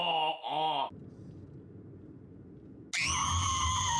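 A small child's high-pitched scream, starting about three seconds in, rising briefly and then held for about a second and a half before cutting off abruptly. Before it, a voice with a wavering pitch runs for about a second, then a quieter lull.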